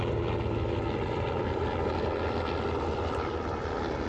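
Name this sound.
engine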